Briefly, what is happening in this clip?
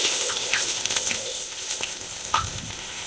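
Hot oil sizzling around a thick beef rump steak deep-frying in a wide steel talandara pan, with scattered pops.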